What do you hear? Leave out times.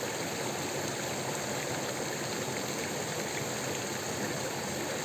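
Steady rushing of a fast-flowing, shallow rocky stream.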